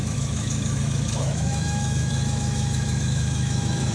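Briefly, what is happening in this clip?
Fairmont A4-E railroad gang car's engine idling steadily.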